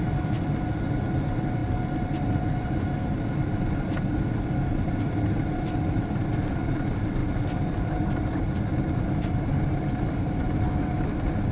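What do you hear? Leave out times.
Boeing 777-300ER's GE90 jet engines heard from inside the cabin as the aircraft rolls on the runway.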